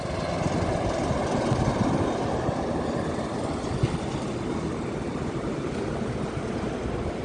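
Heavy truck engine and tyre noise on a highway: a container tractor-trailer passing, a steady low rumble and road hiss.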